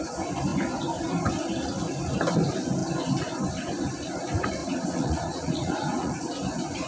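Steady rushing hiss of kitchen background noise, with a sharp click about two and a half seconds in and a lighter one about four and a half seconds in.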